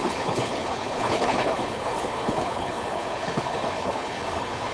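Two express passenger trains running side by side at speed, about 90–100 km/h, heard from one of them: a steady rushing rail noise with wheel clatter over the rail joints.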